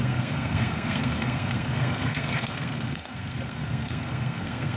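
Egg-soaked bread frying in shallow oil in a pan: scattered crackles and pops over a steady low hum, with one sharper click about three seconds in.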